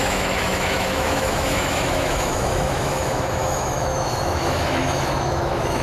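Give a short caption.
450-size electric RC helicopter in flight: a high whine from its motor and gears that wavers up and down in pitch as the headspeed changes, over the whirr of the rotor blades.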